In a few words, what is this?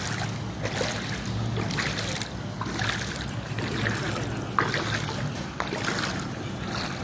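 wading water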